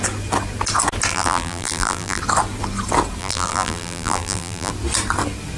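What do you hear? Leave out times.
Close-miked chewing of spicy salmon salad with fresh vegetables.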